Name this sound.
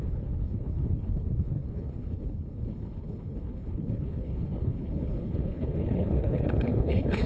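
wind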